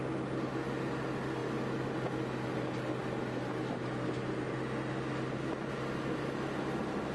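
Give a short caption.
Beach buggy's engine running steadily under way, heard from on board, with the rush of driving over sand. Its note climbs slowly.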